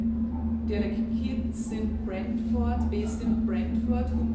neoscenes: Manu speaking at Digitally Yours
Turku, Finland, April 2007